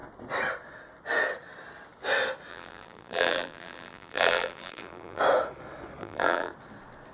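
A person gasping for breath, seven heavy, even breaths about one a second, as they sit up from bed just woken.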